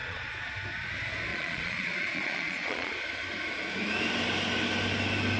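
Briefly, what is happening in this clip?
A 70 mm 12-blade electric ducted fan in a foam Super Habu jet model on a ground run.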